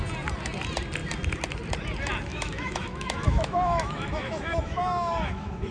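Distant voices of children shouting and calling across an open field, clearest in the second half, over a steady low rumble. A sharp thump sounds just after the start, and scattered clicks follow about a second or two in.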